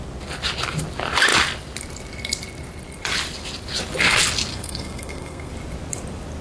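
Shredded cabbage squeezed hard by hand, a wet squishing crunch with water dripping and splashing onto a ceramic plate, in several short spells, the loudest about a second in. A small sharp tick near the end.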